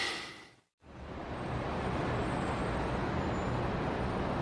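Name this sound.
sigh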